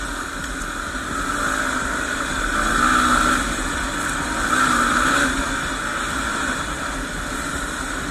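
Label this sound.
motorcycle engine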